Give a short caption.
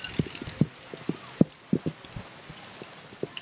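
Rain dripping close by.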